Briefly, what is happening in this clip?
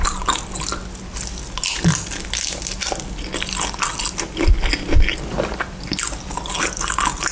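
Mukbang-style eating right up against the microphone: a person biting and chewing a prawn, with many small crisp crunches and wet mouth clicks and a few louder bites.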